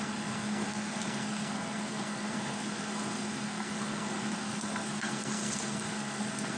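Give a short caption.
Onion, cherry tomatoes and garlic sizzling in an oiled frying pan over a steady low hum, with a few sharp clicks of tongs against the pan.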